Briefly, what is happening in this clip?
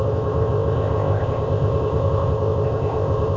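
Boat engine running at a steady, constant speed as a wooden passenger boat cruises over open water.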